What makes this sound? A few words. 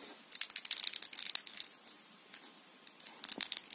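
rustling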